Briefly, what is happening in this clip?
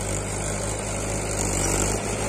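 Swaraj 843 XM tractor's three-cylinder diesel engine running steadily under load while pulling a tine cultivator through the soil.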